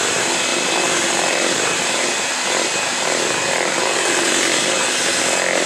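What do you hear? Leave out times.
Electric hand mixer with its beaters in a bowl of cake batter, beating in flour.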